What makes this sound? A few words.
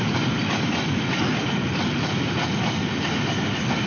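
freight train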